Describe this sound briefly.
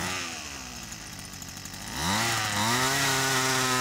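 Small two-stroke brush cutter engine, fitted with a large cylindrical trial muffler, running at high revs.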